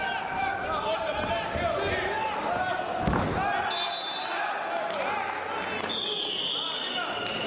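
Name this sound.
wrestling match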